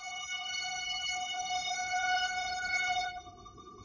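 WAP7 electric locomotive's air horn sounding one long blast of about three seconds, then cutting off, over a rapid pulsing beep. Near the end the rumble of the approaching train starts to rise.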